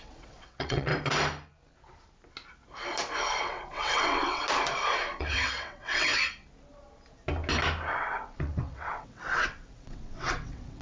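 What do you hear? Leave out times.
Small wooden and metal workshop parts being handled and set down on a workbench: scattered knocks and thunks.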